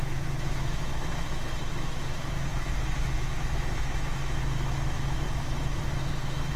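Robinson helicopter in cruise flight, heard from inside the cabin: a steady, unchanging low drone of rotor and engine.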